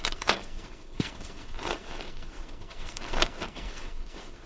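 Footsteps crunching in packed snow: a few slow, irregular steps.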